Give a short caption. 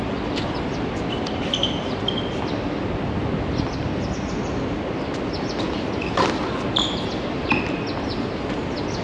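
Tennis ball struck by rackets in a rally on a hard court.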